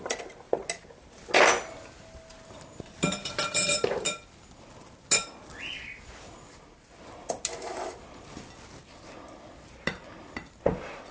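Kitchenware being handled on a counter: a spatula knocking in a batter bowl and glass bowls clinking. Scattered clinks and knocks, the loudest about one and a half seconds in, with a run of ringing clinks around three and a half seconds in.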